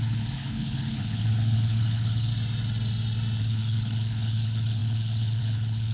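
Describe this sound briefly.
New Idea Uni-System self-propelled forage harvester running while chopping corn silage: a steady low engine and cutterhead hum over a constant rushing hiss.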